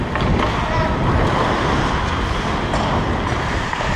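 Wind buffeting a helmet-mounted camera's microphone as the wearer skates in an ice hockey game. A few sharp clicks and knocks from sticks and puck on the ice come through it.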